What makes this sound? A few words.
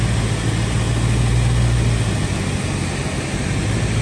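car engine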